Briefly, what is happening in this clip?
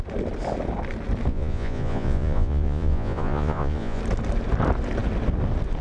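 Wind buffeting the microphone of a camera on a mountain bike descending a loose gravel track fast, with the tyres crunching and the bike clattering over stones in many small knocks.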